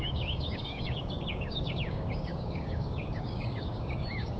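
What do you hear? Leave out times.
Many small birds chirping and singing rapid trills together in a continuous chorus, over a steady low background rumble.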